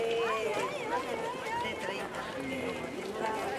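A crowd of people talking and calling out over one another, several voices at once, none clearly leading.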